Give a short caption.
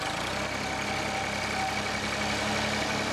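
Hunslet narrow-gauge diesel locomotive running.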